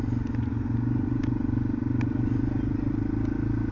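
Yamaha TW200's air-cooled single-cylinder four-stroke engine running at a steady, even speed while the bike is ridden along.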